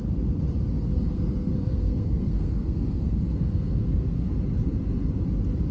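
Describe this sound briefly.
Steady low rumble of an Airbus A320 passenger cabin in flight: engine and airflow noise heard from a window seat beside the wing.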